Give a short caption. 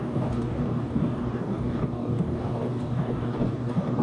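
Steady running noise of a limited express Sonic tilting electric train at speed, heard inside the passenger car: a dense low rumble of wheels on rail, with a few faint clicks.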